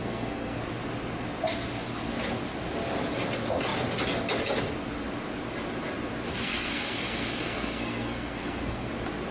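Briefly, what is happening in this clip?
Hankyu Kobe Line electric train running, heard from inside the leading car.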